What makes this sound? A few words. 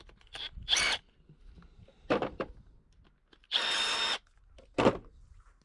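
drill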